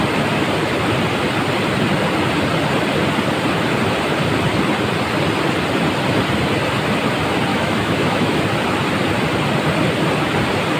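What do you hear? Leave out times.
Shallow rocky river rushing steadily, an even unbroken water noise.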